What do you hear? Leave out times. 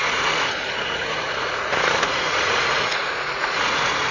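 Vertical milling machine's end mill cutting a side of the workpiece under power feed.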